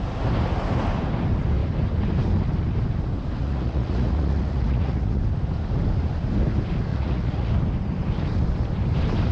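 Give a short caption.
Wind buffeting the microphone of a camera on a moving bicycle, a steady low rumble.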